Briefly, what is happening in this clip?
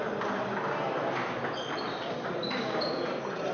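Celluloid-type table tennis balls clicking sharply off paddles and tables in rallies, many short hits scattered throughout, over a steady murmur of many voices in a large hall.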